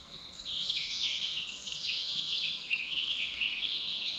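Many birds calling at once close by: a dense, high-pitched chatter of short overlapping chirps and falling notes, growing louder under a second in.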